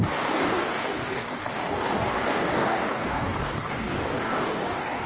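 Steady rushing wash of small waves breaking and lapping in shallow water at a beach.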